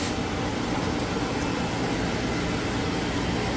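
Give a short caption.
Steady room hum with a few light clicks of forks and knives against plates.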